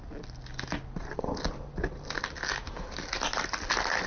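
Plastic cling wrap being picked at and peeled off a cardboard box: small crinkling and tearing crackles, scattered at first and getting busier over the last couple of seconds.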